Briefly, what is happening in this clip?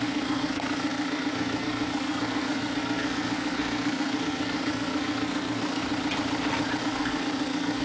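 Suzuki Sierra 4WD engine running steadily at low revs as the vehicle crawls down a rock ledge.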